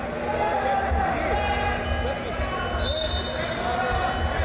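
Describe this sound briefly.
Busy indoor wrestling hall: many people talking over one another.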